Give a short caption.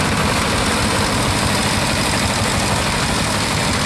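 Vintage tractor engine running as the tractor drives slowly past, its firing beats coming through as a rapid, even low pulsing.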